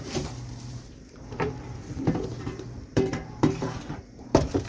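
Gourmia air fryer basket being handled: the plastic basket and its wire rack clatter in a run of knocks and rattles, with the sharpest knock about four and a half seconds in.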